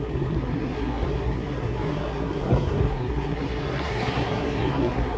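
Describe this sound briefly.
Car driving along a road, heard from inside the cabin: a steady rumble of engine and tyre noise.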